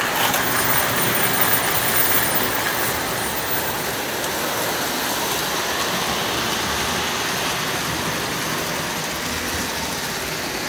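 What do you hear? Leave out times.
Lionel postwar O-gauge steam locomotive pulling passenger cars on tinplate three-rail track: a steady whir and rumble of the electric motor and wheels.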